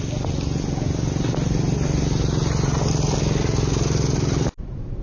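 Low rumble and steady engine drone of a passing train, growing louder over about four seconds, then cut off suddenly about four and a half seconds in, leaving quieter outdoor background noise.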